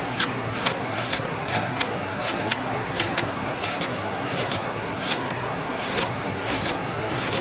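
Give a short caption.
Hook knife carving out the bowl of a birch spoon.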